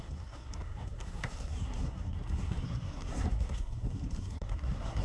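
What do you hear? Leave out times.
Mountain bike riding fast down a loose dirt trail: heavy wind rumble on the camera's microphone over tyre noise, with frequent sharp clicks and knocks from the bike rattling over the ground.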